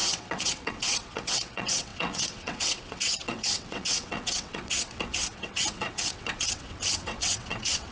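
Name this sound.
ratchet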